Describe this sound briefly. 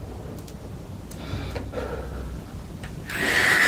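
A long draw on two vape mods held together at the mouth.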